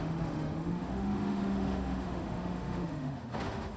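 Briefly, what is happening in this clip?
Natural-gas automated side-loader garbage truck working its hydraulic arm: the engine revs up and falls back again and again as the arm grabs, lifts and tips wheeled trash carts, with sharp knocks and clanks of the carts against the arm and hopper.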